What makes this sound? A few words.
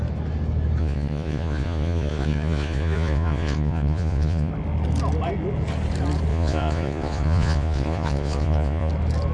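fishing reel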